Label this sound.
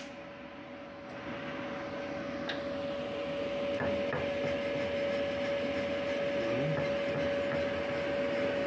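welding arc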